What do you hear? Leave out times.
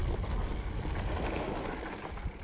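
Wind rushing over the action camera's microphone as a Specialized Levo electric mountain bike rolls fast down a dirt trail, with tyre noise on the dirt and scattered clicks and rattles from the bike. The rush swells and fades with speed.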